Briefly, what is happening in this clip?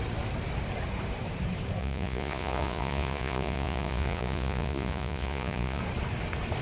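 Small sea waves lapping and washing up a sandy beach.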